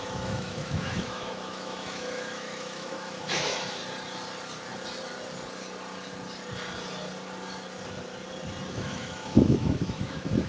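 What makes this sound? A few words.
engine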